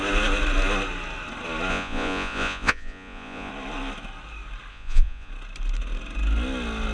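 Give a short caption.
KTM 300 two-stroke enduro motorcycle engine heard from on board, revving up and falling back again and again as the throttle is worked, with quieter off-throttle stretches. Several sharp knocks from the bike hitting bumps stand out above the engine.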